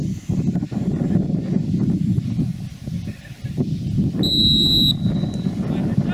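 Wind rumbling on the microphone, with one short, steady, high referee's whistle blast for kick-off about four and a half seconds in.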